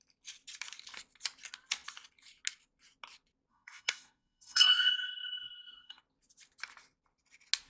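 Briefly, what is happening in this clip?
Origami paper being creased and folded by hand.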